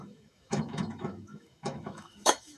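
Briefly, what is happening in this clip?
Handling noise of fishing line being knotted and hooked onto the metal hook of a hanging dial scale: soft rustles and knocks.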